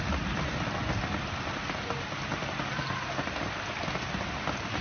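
Heavy rain pouring down steadily, an even hiss of rain hitting the street.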